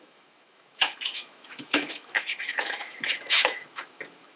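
Rattan reed rustling, creaking and clicking in irregular bursts as the flat reed lashing is handled and worked into the basket rim, starting about a second in.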